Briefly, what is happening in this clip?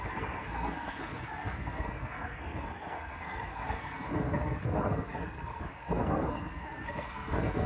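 A freight train of covered goods wagons rolling past close by: a loud, continuous rumble of steel wheels on the rails.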